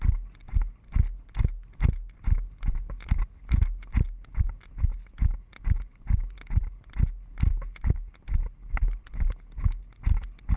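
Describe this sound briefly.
Horse ridden at a steady gait on a sandy track.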